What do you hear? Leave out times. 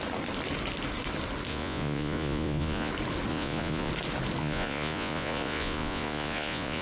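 Steady rain falling.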